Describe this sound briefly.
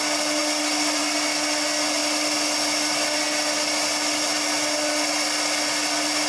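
CNC router spindle running at a steady speed with a constant whine, its engraving bit cutting a relief carving into MDF board with a continuous hiss of cutting.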